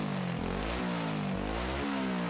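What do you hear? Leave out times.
Yamaha Vega R's small single-cylinder four-stroke engine revved through an F2 Racing CL Medium full-stainless racing exhaust fitted with a dB killer. The pitch rises and falls over and over with repeated throttle blips. The note stays tame and neighbourhood-friendly because of the dB killer.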